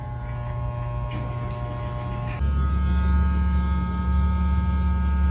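Corded electric hair clipper running with a steady buzz as it cuts hair. About two and a half seconds in, the hum becomes louder and deeper.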